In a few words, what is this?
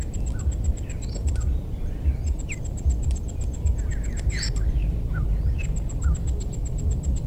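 duckling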